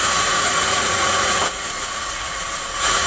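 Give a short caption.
Bandsaw running and cutting rubberwood in repeated passes.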